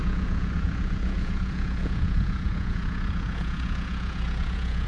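New Holland T2420 compact tractor's diesel engine running steadily at a low, even speed.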